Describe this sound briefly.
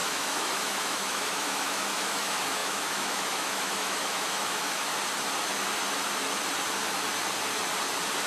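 Vacuum cleaner running steadily, a loud even rush of air drawn in at the hose nozzle.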